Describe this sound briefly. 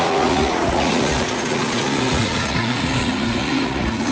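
Mitsubishi L200 pickup's diesel engine revving up and down under load as it crawls up a steep, rocky off-road climb, its pitch rising and falling with the throttle.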